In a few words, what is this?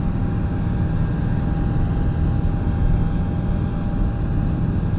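wind noise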